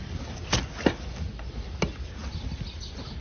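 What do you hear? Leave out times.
A long-handled hoof-trimming spade cutting and scraping at a donkey's overgrown hoof horn, giving a few sharp, irregular clicks as the blade meets the hard hoof, over a low rumble.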